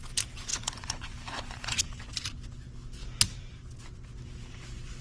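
Small clicks and taps of new hydraulic cylinder seals and rings being handled and worked onto a steel piston by hand, with one sharper tap about three seconds in, over a steady low hum.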